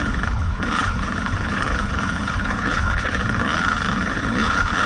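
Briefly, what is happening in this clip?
Kawasaki KDX 220 dirt bike's single-cylinder two-stroke engine running hard under the rider, its pitch rising and falling as the throttle is worked.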